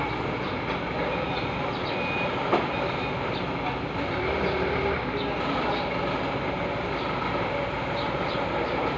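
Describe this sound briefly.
Forklift engine running steadily as the truck manoeuvres.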